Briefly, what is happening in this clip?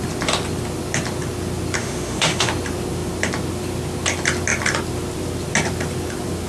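Calculator keys pressed one at a time, a run of light, irregular clicks as numbers are keyed in to add up a column.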